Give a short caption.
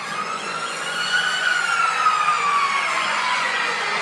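Siren-like wailing.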